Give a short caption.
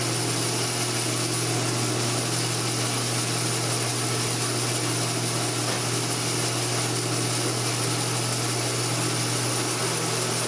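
Old Jet floor-standing bandsaw running steadily with no cut.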